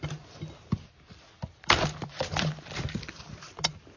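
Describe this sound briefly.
Wet, rotting bark being pried and scraped off an alder log with a long-handled tool: irregular scrapes, cracks and knocks as chunks tear loose and fall.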